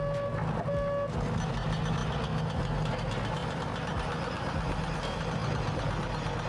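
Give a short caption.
Heavy construction machine's engine running steadily under a backup alarm.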